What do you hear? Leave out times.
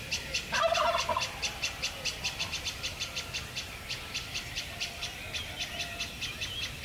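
Domestic fowl calling at dawn.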